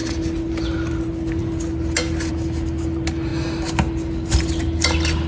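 A few light, separate clicks and taps of a rubber breather tube being pushed onto a plastic engine air intake, over a steady faint hum.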